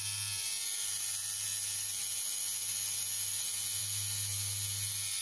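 Dan Kubin DMC V2 rotary tattoo machine running free at about 6 volts with a cartridge needle fitted: a steady, even buzz. The clip cord polarity is reversed, which gives a more subdued, mellow hit than with the positive up.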